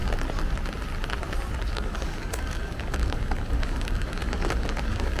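Rain falling on a wet tiled promenade: a steady patter with many scattered sharp drop ticks, over a steady low rumble.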